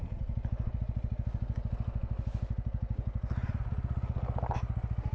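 Motorcycle engine running steadily at low revs on a rough, rocky off-road track. A few clatters and scrapes sound about three and a half to four and a half seconds in.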